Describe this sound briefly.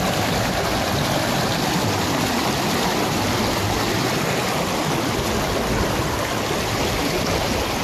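Small forest brook running and rippling steadily over its bed.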